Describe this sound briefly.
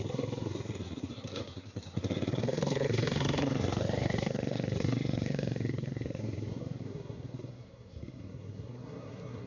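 Motorcycle engine passing close by.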